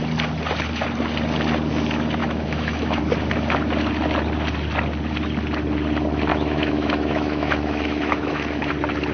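A horse wading through shallow pond water, its hooves splashing in an irregular series of short splashes, over a steady low hum.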